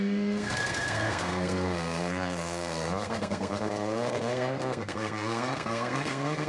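Rally car engine at high revs. Its pitch steps down sharply about half a second in, with a burst of noise, and again about three seconds in, then wavers up and down.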